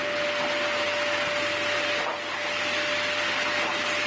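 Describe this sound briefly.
Canister vacuum cleaner running with a steady whine, its floor nozzle pushed over carpet rugs.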